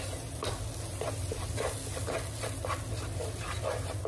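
A wooden spoon scraping and stirring a thick spice masala as it fries in oil in a non-stick pot, in irregular strokes about every half second with a low sizzle. This is the bhuna stage, the paste being roasted in the oil until it comes together.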